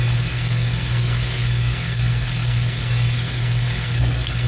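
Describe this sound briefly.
Flour and oil sizzling steadily in a frying pan as a roux browns, over a steady low hum.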